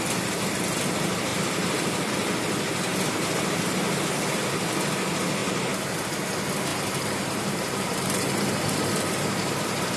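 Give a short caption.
Steady running noise of a coach heard from inside the driver's cabin at highway speed: engine drone mixed with tyre and road noise.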